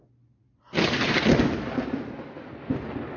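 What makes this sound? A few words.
thunder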